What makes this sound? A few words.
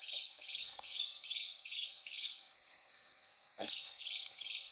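insects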